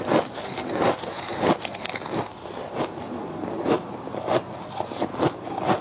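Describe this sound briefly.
Close-miked chewing and mouth smacking of a person eating purple rice with chopsticks: a steady run of small wet clicks and smacks.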